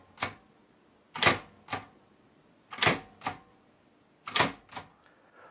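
Silver Reed Silverette portable typewriter's tabulator in use: four times the carriage jumps along to a preset tab stop, each jump a pair of sharp mechanical clacks about half a second apart.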